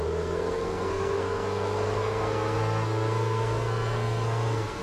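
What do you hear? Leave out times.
Jeep Renegade's engine while driving.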